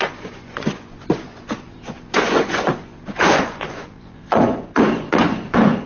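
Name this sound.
knocking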